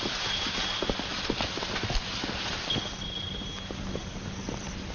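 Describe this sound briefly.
Bearers' footsteps and the wooden sedan chair creaking on its carrying poles as it is carried along: irregular knocks and creaks over a steady hiss.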